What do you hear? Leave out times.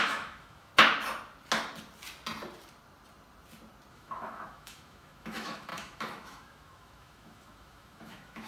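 Kitchen knife chopping on a wooden cutting board.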